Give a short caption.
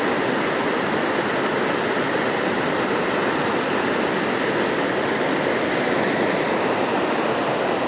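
Shallow rocky river rushing steadily over stones and small rapids, an even, unbroken water noise.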